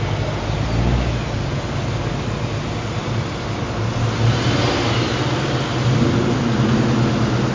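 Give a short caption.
Several cars driving slowly past one after another with their engines running at low speed.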